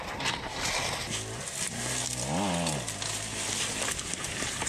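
Dirt bike engine running at a steady pitch, revving up and straight back down once about two and a half seconds in, over a broad rushing noise.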